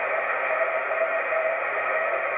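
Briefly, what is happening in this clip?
Receiver audio from an amateur all-mode transceiver tuned to a 10 GHz microwave beacon: steady receiver hiss with the beacon's slightly fluttering tone held steadily above it.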